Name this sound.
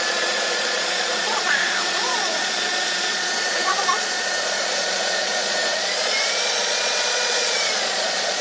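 blender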